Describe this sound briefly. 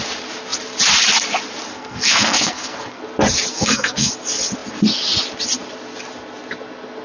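Cardboard shipping box being shifted and handled, with irregular scuffs, rubs and a few knocks.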